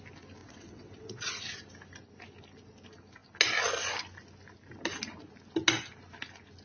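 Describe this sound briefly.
Metal spoon scraping and clinking against a stainless steel pan while stirring a thick potato-and-pea curry: a dozen or so separate short, faint scrapes and knocks.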